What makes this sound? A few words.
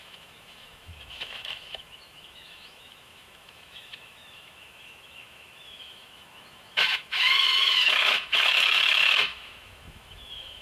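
drill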